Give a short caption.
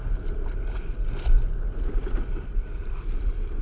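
Wind buffeting the microphone in a low rumble.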